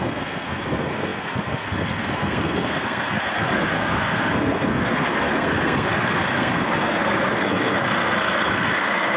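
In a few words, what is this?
truck engine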